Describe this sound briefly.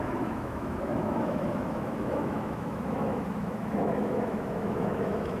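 Honey bees buzzing at the hive, a continuous dense hum of many bees that rises and falls in loudness with brief louder swells.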